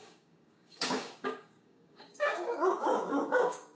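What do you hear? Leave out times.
A puppy barking and yipping excitedly at a cat.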